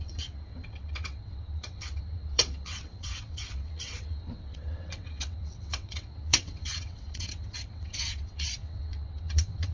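Quarter-inch hand ratchet clicking in short, irregular strokes while loosening bolts on a motorcycle cylinder head, over a steady low hum.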